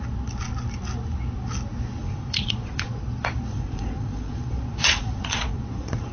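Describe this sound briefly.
Clear plastic mixing cups and small craft items handled on a work table: scattered light clicks and taps.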